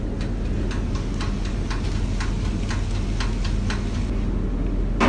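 Toaster oven's mechanical timer ticking steadily, about two ticks a second, as the oven bakes. A brief louder sound comes near the end.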